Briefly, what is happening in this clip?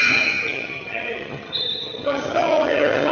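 Live basketball play in an echoing gym: sneakers squeaking on the hardwood court in short rising and falling squeals, the ball bouncing, and voices calling out across the hall.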